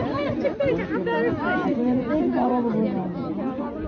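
Several people talking and calling out over one another in overlapping chatter.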